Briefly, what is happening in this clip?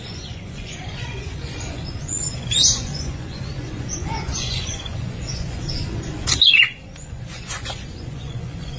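Male ashy tailorbird (prenjak lumut) giving short, sharp, high calls that drop quickly in pitch.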